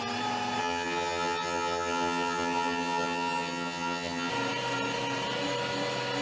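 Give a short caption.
Bosch electric meat grinder running with a steady motor whine as it forces a soft object out through the grinder plate.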